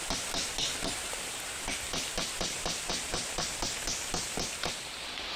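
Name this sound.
hammer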